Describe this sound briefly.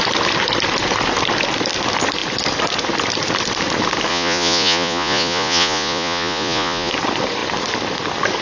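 Oil in glasses bubbling and sizzling with dense, irregular crackles.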